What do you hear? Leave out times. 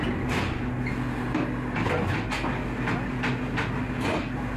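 4-15 concrete hollow block machine running.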